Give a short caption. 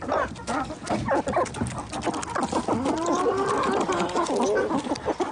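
Salmon Faverolles hens clucking steadily as they feed.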